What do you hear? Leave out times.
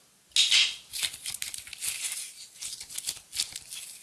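Thick slime being pulled, folded and stretched by hand, making sticky crackles and tearing sounds. The sharp crackles come irregularly in clusters, with quieter stretches in between.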